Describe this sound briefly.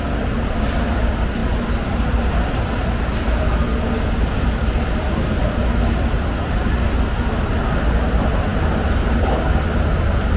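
Steady low rumble of fish-market background noise, with faint voices in it.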